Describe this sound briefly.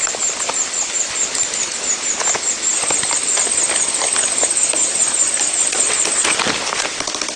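Machete and knife cutting green wooden sticks: irregular chops, knocks and clicks, with rustling in leaf litter between them.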